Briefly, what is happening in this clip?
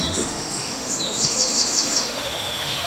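Woodland ambience fading in from silence: birds singing repeated high, rapid trills over a steady rush of a stream over rocks.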